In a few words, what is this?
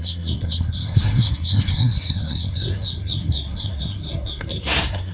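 bird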